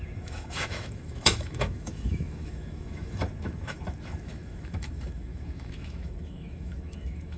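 Walking outdoors with a handheld camera: scattered footsteps and handling taps over a steady low rumble, with a sharp click a little under one and a half seconds in.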